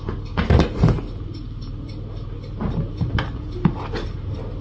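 Handling noise from a cat being played with on a sofa: a couple of soft thumps about a second in, then a few light taps and clicks. No meowing.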